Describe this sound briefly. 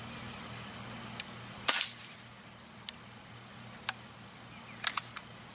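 Scattered sharp clicks and knocks from a Crosman 760 Pumpmaster multi-pump air rifle being handled and readied to fire.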